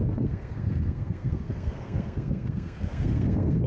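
Wind buffeting the microphone, an uneven low rumble that gusts stronger toward the end.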